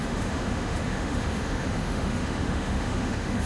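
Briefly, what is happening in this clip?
Steady road traffic noise heard from inside a parked vehicle.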